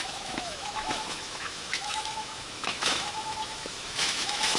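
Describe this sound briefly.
Dry banana leaves and stems crackling and rustling as they are handled and stepped on.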